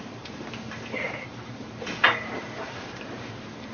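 A few scattered faint clicks and taps in a quiet room, with a sharper click right at the start and another a little after two seconds in.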